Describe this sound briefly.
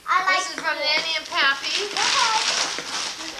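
Young children's high voices chattering.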